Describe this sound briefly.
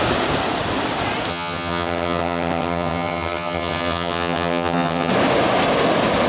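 Ocean surf: small waves breaking and washing up the sand.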